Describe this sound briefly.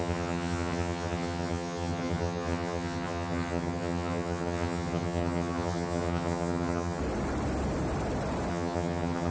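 Aircraft engine and rotor noise heard from on board in flight, steady and unchanging throughout.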